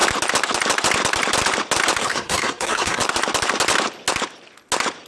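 Rapid, overlapping gunshots from several shooters firing together at once, a dense volley that breaks off about four seconds in, followed by two last single shots.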